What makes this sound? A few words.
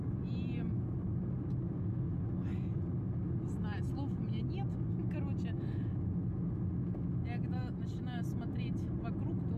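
car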